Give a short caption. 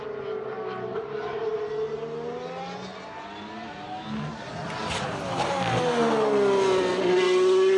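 McLaren MCL34 Formula 1 car's Renault E-Tech 19 turbocharged V6 hybrid power unit at speed. The car passes several times, its pitch rising through quick upshifts under acceleration and falling on downshifts, in three loud surges with the last the loudest.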